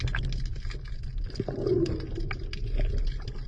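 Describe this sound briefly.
Water sound picked up by an underwater camera: a steady low rumble.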